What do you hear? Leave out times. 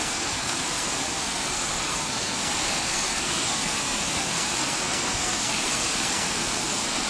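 Heavy rain pouring down on asphalt and a parked car's roof, a dense, steady hiss with no let-up.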